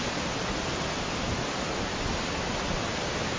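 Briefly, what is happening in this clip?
Tsunami floodwater rushing, a steady loud rush of water.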